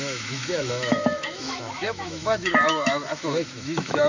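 Hot oil sizzling in a pot over a wood fire while a stick stirs it.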